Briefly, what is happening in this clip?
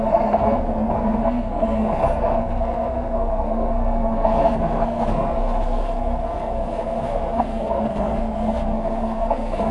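2016 Tiara 50 Coupe yacht's engines idling while the boat lies at the dock: a steady drone with a constant hum, with a few light knocks here and there.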